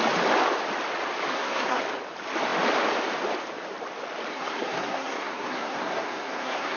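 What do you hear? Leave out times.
Small surf waves breaking and washing up onto a sandy beach.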